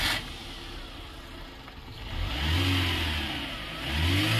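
Maruti Suzuki Eeco's four-cylinder petrol engine running on petrol. It is revved up about two and a half seconds in and eases back, then revved again near the end and held at higher speed. It picks up without stalling with its faulty MAP sensor unplugged.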